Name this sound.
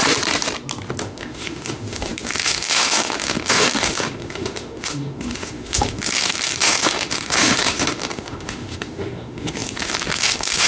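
card pack wrapper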